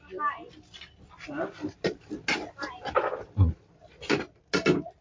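People talking in the background, with a couple of sharp clicks a little before the end.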